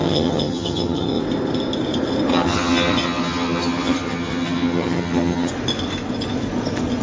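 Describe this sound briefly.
Radio-controlled scale CAT single-drum roller running, a steady mechanical hum with light clinking and clicking.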